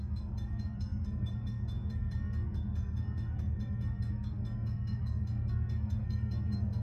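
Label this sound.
train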